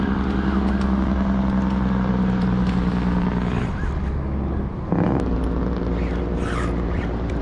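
Motor vehicle engine running with a steady low hum. The hum breaks briefly and shifts about four and a half seconds in.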